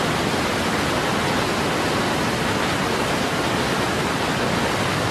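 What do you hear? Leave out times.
Waterfall.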